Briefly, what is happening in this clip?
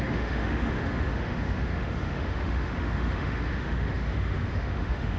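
Steady low vehicle rumble.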